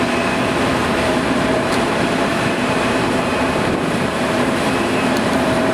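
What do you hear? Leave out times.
Liebherr 974B hydraulic excavator working: a steady, loud drone of its diesel engine and hydraulics, with several whining tones on top.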